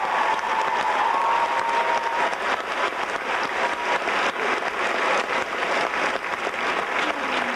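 Theatre audience applauding steadily: dense, continuous hand clapping from a large crowd.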